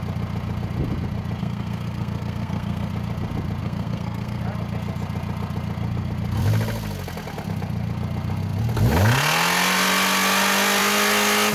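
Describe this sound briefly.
Peugeot 306's 1.4-litre four-cylinder petrol engine idling.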